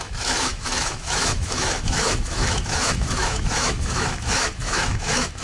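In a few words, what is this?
hand saw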